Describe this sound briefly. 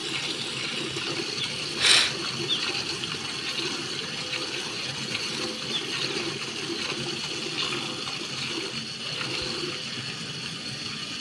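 Milk squirting in continuous streams into a steel bucket as a cow is milked by hand.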